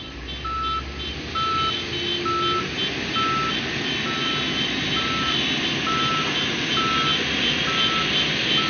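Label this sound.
backup alarm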